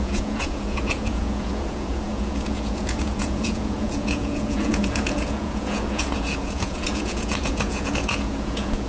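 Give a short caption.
Pressed eyeshadow powder being scraped and crumbled out of a plastic compact with a plastic spatula.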